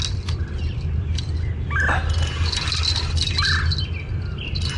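Birds chirping, one short call repeated about every second and a half, with high twittering behind it and a steady low hum underneath.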